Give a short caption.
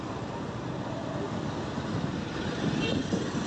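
Honda motorcycle's engine running steadily under way, with road and wind noise and the surrounding traffic of auto-rickshaws and cars.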